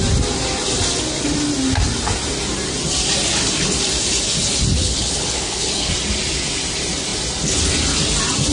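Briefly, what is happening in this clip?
Kitchen tap running water.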